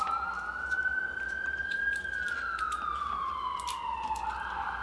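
A siren wailing in a slow rise and fall: it climbs in pitch over the first two seconds, slides back down over the next few, and starts climbing again near the end. Scattered light clicks of a plastic toy being handled sound over it.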